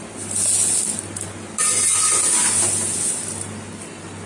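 Crisp, dry thin-poha chivda being scooped out of the pan into a serving dish, a rustling, crackly hiss of flakes with light scraping of the utensil on metal. It comes in two spells, a short one near the start and a longer one starting suddenly just under two seconds in and fading.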